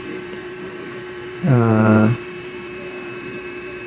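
Steady electrical hum with faint hiss under a pause in speech; a man's hesitant "ah, uh" about halfway through.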